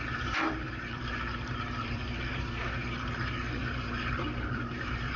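Fishing boat's engine humming steadily at sea, with water washing and sloshing against the hull. A brief knock under half a second in.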